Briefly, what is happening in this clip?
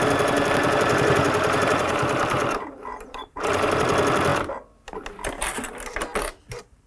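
Electric sewing machine stitching through layers of quilted fabric, running in short bursts.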